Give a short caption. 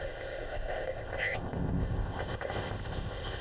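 Wind buffeting the microphone of a camera mounted on a bicycle's handlebars, over the steady rumble of the bike rolling along a snowy, slushy path, with scattered short high squeaks.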